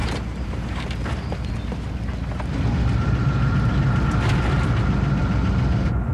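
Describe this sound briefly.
An old truck's engine running with a low, pulsing rumble, and knocks and creaks from the body as it drives over rough ground.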